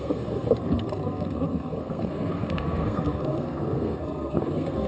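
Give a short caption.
Underwater ambience heard through the camera.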